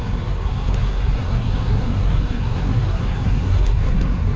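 Ashok Leyland 1214 truck's diesel engine running steadily while driving, a low drone heard inside the cab along with road noise.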